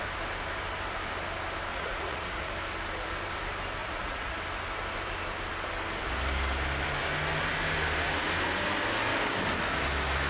Bucharest, Calea Victorie, Traffic, Sirens
boulevard, traffic, sirens
Bucharest, Romania, 16 November, 22:35